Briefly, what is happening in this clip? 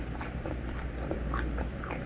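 Close-miked chewing of a mouthful of food, with irregular small wet mouth clicks and crunches.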